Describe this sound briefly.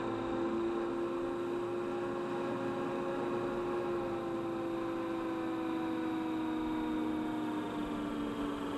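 Electric RC helicopter (Align T-Rex 500E) hovering: a steady whine from its motor, gears and spinning rotors.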